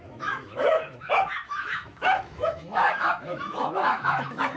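Several house dogs barking in short, sharp, repeated barks, about two a second, mixed with higher yips.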